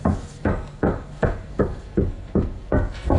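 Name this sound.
knocking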